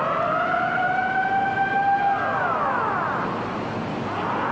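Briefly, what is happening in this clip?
A siren wailing.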